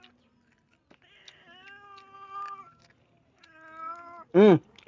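A hungry domestic cat meowing for food in drawn-out calls, three in all, the second one long. Near the end comes a brief, much louder hum with a rise and fall in pitch.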